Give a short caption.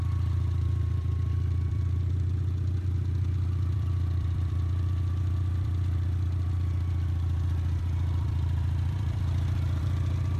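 Honda TN-V kei truck's 360cc two-cylinder engine idling steadily.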